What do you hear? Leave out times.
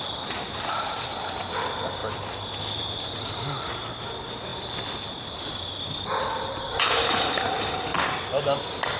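Woodland ambience with insects trilling steadily on one high pitch, broken by a few short, sharp clatters.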